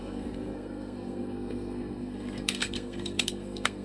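Several short, sharp clicks and taps bunched together in the last second and a half, over a steady low hum in the room.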